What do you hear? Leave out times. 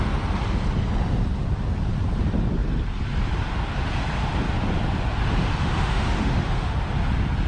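Small ocean waves breaking on a sandy beach and washing up the shore.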